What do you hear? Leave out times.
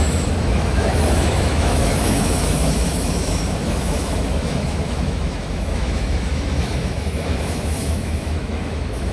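Autorack freight cars of a Kansas City Southern train rolling past: a steady heavy rumble of steel wheels on the rails.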